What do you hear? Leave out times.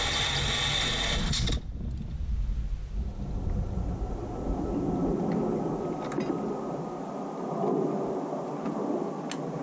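Carbureted Ford 302 V8 being cranked and firing up briefly.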